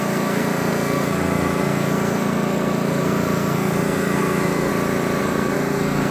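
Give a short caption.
Pressure washer running steadily, its small engine holding one pitch under the hiss of the high-pressure spray on the concrete sidewalk.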